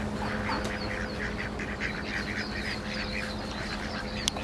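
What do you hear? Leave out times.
A group of ducks quacking.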